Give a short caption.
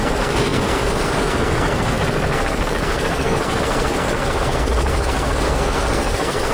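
Helicopter hovering overhead, rotor and engine running steadily with a steady hum.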